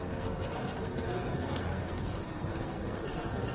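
Casino table ambience: indistinct background chatter with light clicking of roulette chips as the dealer handles them on the layout.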